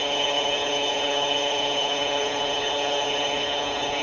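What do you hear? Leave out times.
Andis ProFoil 17150 cordless foil shaver running steadily: a continuous electric buzz, with a few brief clicks.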